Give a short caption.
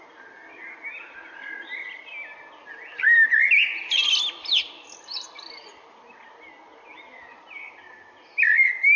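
Male common blackbird singing.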